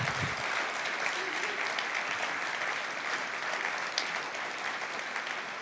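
Audience applauding: many hands clapping in a dense, even patter that eases slightly toward the end.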